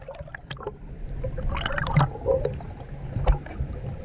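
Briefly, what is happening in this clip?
Muffled underwater sound of a submerged camera moving through lake water.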